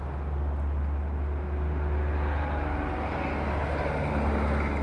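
A steady low rumble with a hiss of continuous background noise, with no distinct knocks or clicks.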